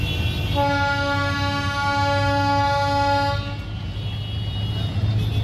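Diesel locomotive's horn sounding one long steady blast of about three seconds, starting about half a second in, over the locomotive's low engine rumble as the train passes.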